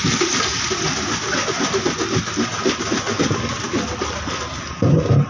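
Thinned enamel paint pouring from a metal tin into a bucket, a steady splashing pour that slowly tapers off. Near the end the tin is set down with a knock.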